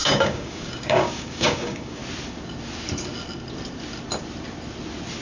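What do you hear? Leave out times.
Dishes clinking and knocking as they are set down in a stainless-steel kitchen sink.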